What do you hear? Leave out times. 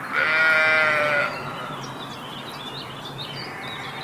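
Sheep bleating, about ten separate calls of different pitches from several animals in the flock, some overlapping.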